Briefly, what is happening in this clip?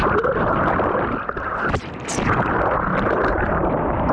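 Whitewater from breaking surf churning and splashing around a camera held at water level, with a steady rush and many short splashes.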